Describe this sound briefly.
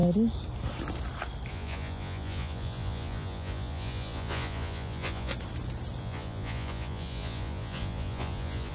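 Crickets chirring in a steady, high-pitched chorus, over a low steady hum.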